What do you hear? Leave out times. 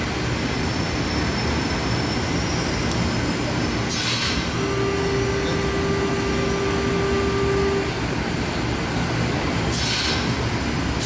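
Steady rumble of a São Paulo Metro Line 1 train moving along an elevated station platform.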